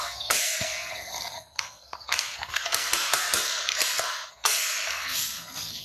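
Plastic toys being handled: irregular rustling with many sharp clicks and clatters, in uneven bursts with short pauses.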